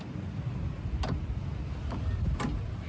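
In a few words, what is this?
trim clips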